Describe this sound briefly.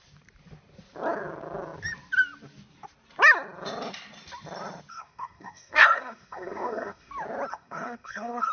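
A litter of young puppies growling, yipping and squealing as they tussle, in short rough bursts and quick high calls.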